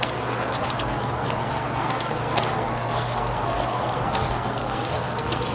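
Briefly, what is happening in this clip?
Footsteps crunching on a gravel path, a steady scuffing with many small irregular clicks, over a steady low hum.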